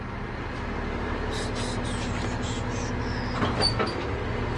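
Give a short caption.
A tow truck's engine idling steadily, with scattered light clicks as a ratchet strap is worked.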